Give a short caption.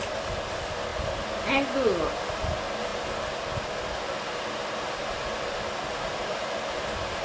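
Steady whirring of a running fan.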